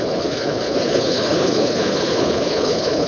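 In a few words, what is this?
ocean waves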